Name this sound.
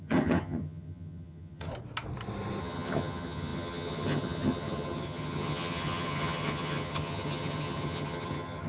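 caramel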